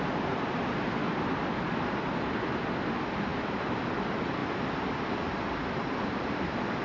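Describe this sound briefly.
Steady, even rushing background noise of an open-air metro platform, with no distinct events and no train passing.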